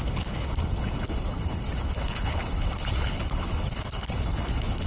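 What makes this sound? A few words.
fire and water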